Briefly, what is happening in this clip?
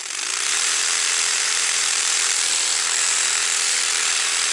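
Electric jigsaw running.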